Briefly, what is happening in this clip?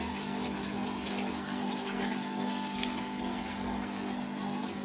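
Steady hum of a water pump with hose water running and splashing onto a motorcycle as it is washed.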